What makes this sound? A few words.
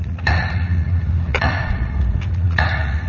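metronome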